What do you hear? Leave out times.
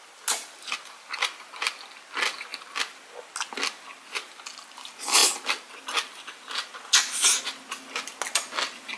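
Close-miked chewing of a cabbage-kimchi wrap of white rice and Spam, with many sharp crisp crunches.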